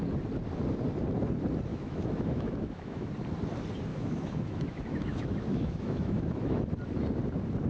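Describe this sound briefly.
Wind blowing across the camera's microphone: a low rumbling noise that rises and falls with the gusts.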